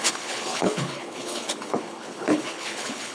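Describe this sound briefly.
Irregular clicks and taps from a hand handling the recording device.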